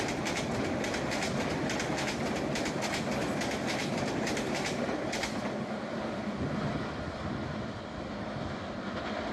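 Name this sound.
train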